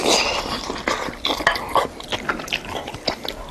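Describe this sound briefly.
A person eating, with crunchy bites and chewing made up of many sharp mouth clicks and smacks, and a few longer, noisier stretches.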